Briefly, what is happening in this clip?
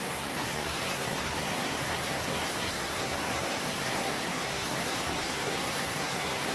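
Harbor Freight pneumatic needle scaler running steadily, its bundle of steel needles hammering rust and scale off rusted steel.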